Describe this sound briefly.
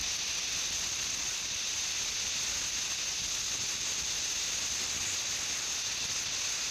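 Loud, steady wind rush and hiss over the microphone of a camera mounted on a moving motorcycle, drowning out the engine.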